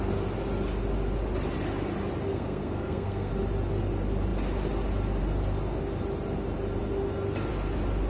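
Steady mechanical drone of workshop machinery, with a low hum and a faint hiss that swells briefly about every three seconds.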